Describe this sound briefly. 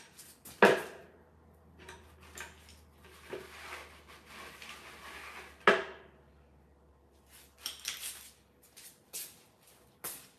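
Irregular clatter and sharp knocks of hard objects being handled and set down, with short scraping rustles between them.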